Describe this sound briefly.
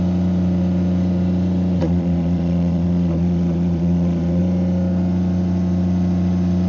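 Ditch Witch SK600 mini skid steer engine running steadily as the machine tracks back and forth and works its bucket in the dirt.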